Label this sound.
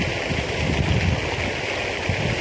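wind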